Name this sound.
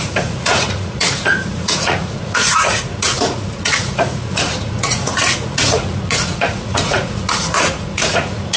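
spatula stirring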